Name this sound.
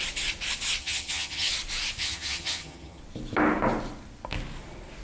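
paintbrush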